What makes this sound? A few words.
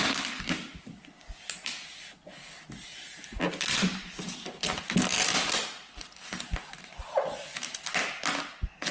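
vinyl film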